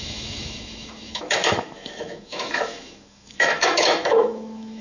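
A hex key and spanner clinking and scraping on the steel bolt of a lathe spindle-brake bell crank as it is tightened: a few short metal clicks in three little bursts, the loudest a second before the end.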